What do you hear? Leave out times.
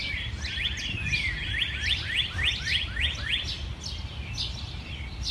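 Many songbirds chirping and calling together in a dawn chorus.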